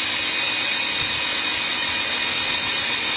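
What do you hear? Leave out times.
Scattered metallic clicks and knocks as a wrench works a square bar jammed in a broken bolt.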